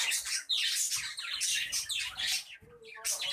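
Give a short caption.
A breeding colony of budgerigars chattering and squawking, shrill bursts of calls coming one after another with short gaps between them.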